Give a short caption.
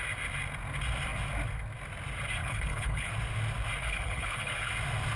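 Wind rushing over the onboard camera microphone of a radio-controlled foam plane in gusty flight, over the hum of its electric motor and propeller. The rush swells and dips throughout.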